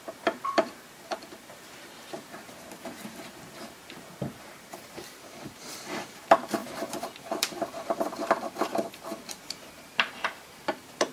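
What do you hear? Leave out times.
Screwdriver taking out the small screws of the steel bar that ties a rack of four Keihin CV carburettors together: scattered metallic clicks, scrapes and light clinks, with a couple of louder metal clinks later on.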